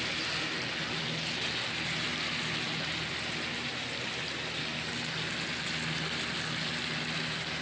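Summer squash and shrimp sizzling steadily in a frying pan.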